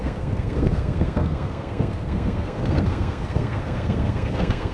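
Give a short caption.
Wind buffeting the microphone of a handlebar-mounted camera on a moving bicycle, with a steady low rumble of tyres rolling over a dirt forest track and small knocks as the bike jolts over bumps.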